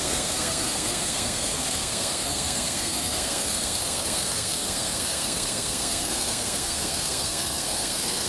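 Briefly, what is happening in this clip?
Steady rush of a tall waterfall crashing into its rocky plunge pool, an even, unbroken noise.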